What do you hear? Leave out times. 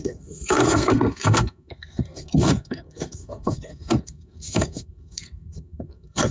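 Irregular rustling and crinkling of protective plastic seat wrap, mixed with clicks and taps from a key fob being handled and hands on the interior trim.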